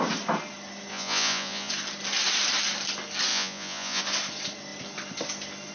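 Close handling noise of a phone filming a coin: two light clicks, then soft rustling and brushing with a few small ticks, over a faint steady hum.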